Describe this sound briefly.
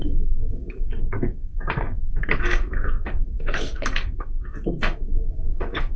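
Irregular clicks, taps and knocks of metal and plastic parts being handled and fitted, as the handlebar end of an indoor cycling bike is assembled.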